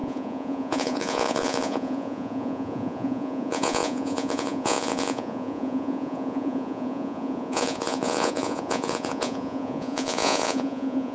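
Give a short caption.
MIG welding in short stop-start bursts, a crackling sizzle each time the arc is struck, stitching a steel repair patch onto a car's rusted body. About a dozen bursts.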